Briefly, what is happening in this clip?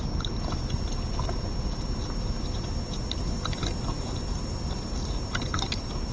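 Red fox chewing and biting meat from a plate: irregular small clicks and snaps, with a few quick clusters, over a steady background hiss and a thin high whine.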